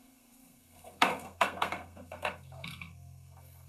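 A wicker basket of old, dried rock-hard lemons being picked up and handled: a few sharp knocks and rustles starting about a second in, the first the loudest, over a low steady hum that begins at the same time.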